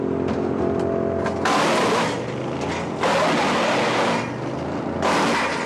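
Först ST6P HD wood chipper with its Vanguard 37 hp V-twin petrol engine running steadily. It chips a thick log on the fast feed-roller setting, which makes a big chip, in three loud bursts of chipping about two seconds in, about three to four seconds in and again near the end.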